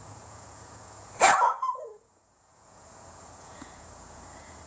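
A long-haired dachshund barks once, a single short bark that drops in pitch as it trails off.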